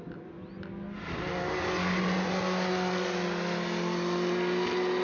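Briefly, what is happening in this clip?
Škoda 130 RS race car's four-cylinder engine revving hard on track, its pitch climbing through the gears and dropping and swooping under braking and downshifts, loudest in two stretches as the car passes close.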